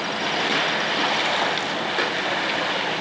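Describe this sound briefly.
Steady drone of passing boats' diesel engines, a police launch and a car ferry, over water washing and wind, swelling now and then.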